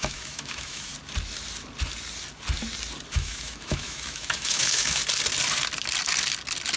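Thin decorative foil sheet crinkling and rustling as it is handled and peeled off a tacky die-cut piece. There are light, scattered crackles at first, then a denser crackling rustle from about halfway through.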